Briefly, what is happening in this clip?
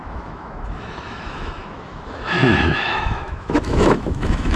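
Crunching and scuffing of people walking over frozen, crusty snow with ice-fishing gear.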